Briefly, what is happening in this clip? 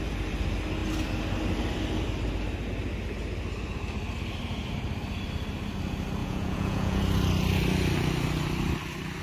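Motorcycle running at road speed with wind on the microphone.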